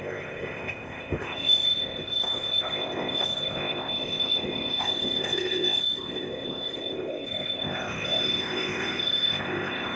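Passenger cars of a slow-moving train rolling past close by, their steel wheels squealing against the rails. The steady high-pitched squeal sets in about one and a half seconds in and holds until near the end, over the rumble of the rolling cars.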